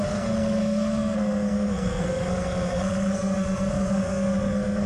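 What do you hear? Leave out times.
FPV racing quadcopter's brushless motors and propellers whining, picked up by the onboard camera. The pitch holds mostly steady and wavers up and down with throttle changes.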